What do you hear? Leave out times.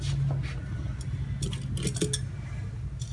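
Scattered light clicks and clinks of metal hand tools and brass fittings being handled on a workbench, over a low steady hum.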